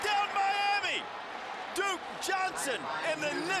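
Excited, shouted speech from a man's voice calling the play, with several long raised calls, over steady stadium noise and a few sharp knocks.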